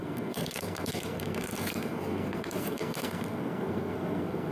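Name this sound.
packaging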